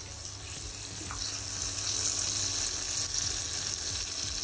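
Masala-marinated pomfret shallow-frying in hot oil in a frying pan, a steady sizzle that grows louder about a second in.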